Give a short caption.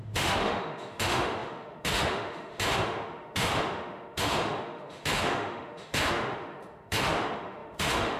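Iron City Rifle Works Berserker 9 pistol-caliber carbine firing 9mm rounds one at a time.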